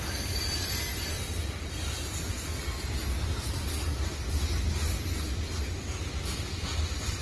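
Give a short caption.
Freight cars' steel wheels on a sharp curve: a steady rumble of wheels on rail, with high flange squeal coming and going as the cars grind around the curve.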